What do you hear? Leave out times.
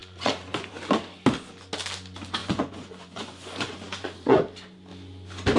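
Cardboard and plastic packaging being handled and moved: irregular rustles and clicks.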